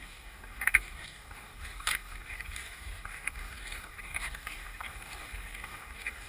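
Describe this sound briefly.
Water splashing and rushing against the bow of a paddled boat moving through river current, with short sharp splashes now and then over a steady low rush.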